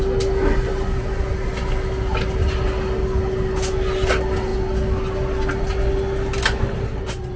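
Airliner cabin noise during boarding: a steady cabin hum with a steady tone over it, and scattered clicks and clunks of overhead luggage bins being handled and shut.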